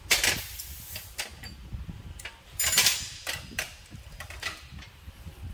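Irregular clatter and rustling of hand tools and parts being handled, in short bursts, the loudest just after the start and around three seconds in, over a steady low rumble.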